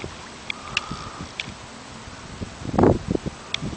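Low knocks and bumps against a canoe hull, with wind on the microphone; the loudest is a heavy thump about three seconds in, and a few faint short clicks come between.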